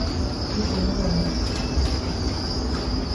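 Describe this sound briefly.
Crickets chirping in a steady, unbroken high-pitched trill over a low background hum.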